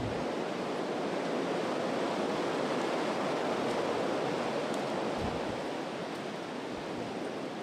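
Severe thunderstorm wind rushing steadily through trees, a continuous hiss-like roar that swells slightly in the middle and eases a little toward the end.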